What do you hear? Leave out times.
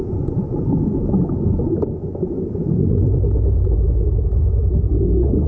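Underwater noise picked up by an action camera in its waterproof housing: a steady, muffled low rumble of water and bubbles.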